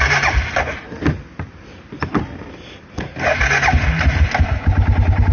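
Arctic Cat 500 ATV engine being restarted: a couple of sharp clicks, then about three and a half seconds in the starter cranks it and it catches, settling into an even, fast-pulsing idle near the end. The owner says this engine keeps fouling its spark plug.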